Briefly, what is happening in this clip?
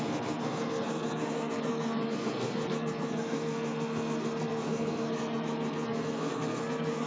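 SKJ3 550 pellet production line running: a steady, loud mechanical drone of the pellet-making machinery with a constant humming tone.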